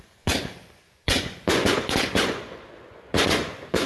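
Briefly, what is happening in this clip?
A 16-shot 20 mm titanium salute firework cake firing. It sets off a rapid, uneven series of loud, sharp bangs with short echoing tails, ending in one last bang after a brief gap.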